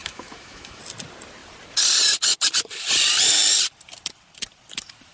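Small power drill running in two short bursts, about one and a half and two and a half seconds in, the second with a wavering whine; a few light clicks and knocks between and after.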